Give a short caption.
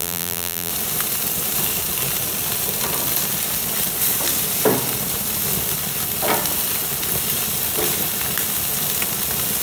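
Atlantic salmon steaks sizzling on a barbecue grill, a steady hiss, with scattered clicks and scrapes of metal tongs and a spatula on the grate.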